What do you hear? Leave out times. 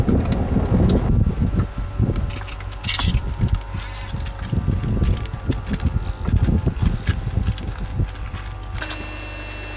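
Low, gusty rumble of wind buffeting the microphone, rising and falling unevenly.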